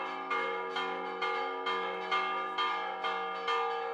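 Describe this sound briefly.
Church tower bells ringing a Spanish repique: fast, even clapper strikes, with the bells' ringing tones carrying on between them.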